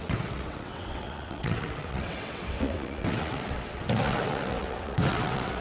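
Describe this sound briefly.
Balls bouncing and thudding in a reverberant gym hall: about eight irregular, separate impacts, each with an echoing tail.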